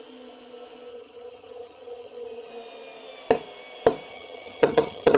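Parkside PAS D5 4 V cordless screwdriver driving a screw into wood at the lowest torque setting: the geared motor runs with a steady whine, then a few sharp clicks come about three and a half seconds in. Near the end the torque-selector clutch slips and ratchets rapidly and loudly, the sign that the set torque has been reached.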